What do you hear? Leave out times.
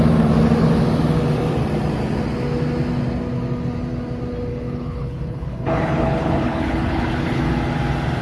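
A Claas Jaguar forage harvester and a tractor running together while the harvester chops maize for silage: a steady, loud engine drone with a low hum.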